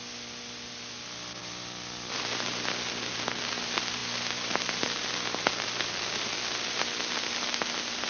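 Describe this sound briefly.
Steady hiss with a low hum on an old documentary soundtrack.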